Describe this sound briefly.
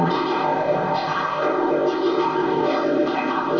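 Church bells of a four-bell bronze peal cast by Rüetschi in 1888, tuned E-flat, G, B-flat and upper E-flat, swinging and ringing together.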